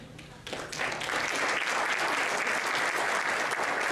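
Audience applauding in a banquet hall: the clapping starts about a second in, builds quickly, and holds steady.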